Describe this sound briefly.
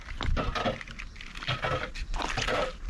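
Goats bleating, many short calls one after another.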